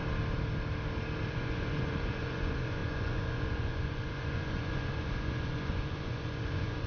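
Outboard motor of a small fishing boat running steadily at speed across the water. A constant engine note sits over a loud rushing noise.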